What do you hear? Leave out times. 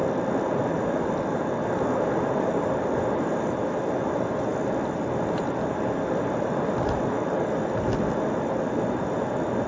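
Steady road and tyre noise inside a car's cabin while it cruises along a highway.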